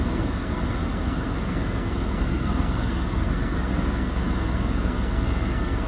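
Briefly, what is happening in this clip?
Steady cabin hum of a stationary car with its engine idling and air conditioning running.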